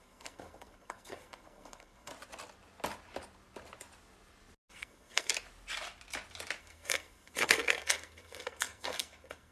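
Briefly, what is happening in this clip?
Plastic snack wrappers crinkling, with boxes and cans tapping as they are set onto a plastic rolling cart's shelf: an irregular run of crackles and light knocks, broken by a few brief drop-outs.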